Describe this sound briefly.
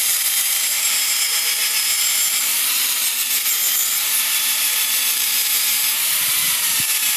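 Electric angle grinder with an abrasive disc grinding rusty steel, starting abruptly and running continuously. Its motor whine repeatedly dips and recovers as the disc is pressed into the metal.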